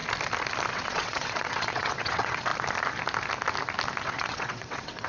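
Audience applauding: a faint, dense patter of many hand claps that thins out and fades near the end.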